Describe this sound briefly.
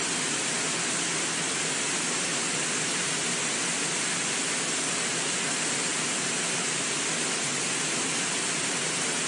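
Steady rush of water pouring over Brooks Falls, a low, wide river waterfall.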